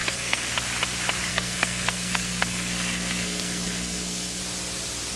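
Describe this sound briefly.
Steady hiss and mains hum of an old videotape recording.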